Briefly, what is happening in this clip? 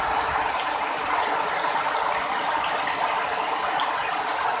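Heavy rain pouring steadily onto puddled ground and banana leaves.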